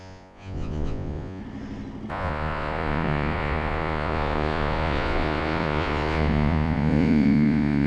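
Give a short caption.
Traffic noise.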